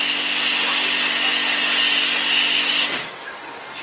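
A high-pressure water pump runs with a steady motor hum while its jet hisses against the fan coil of a split air conditioner inside a plastic cleaning bag. It cuts off suddenly about three seconds in, leaving only a few light clicks.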